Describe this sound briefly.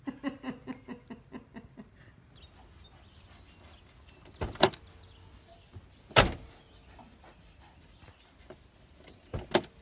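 Car door handle pulled and snapping back, likely worked by a sheep's mouth.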